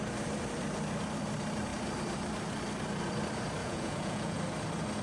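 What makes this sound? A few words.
tractor engine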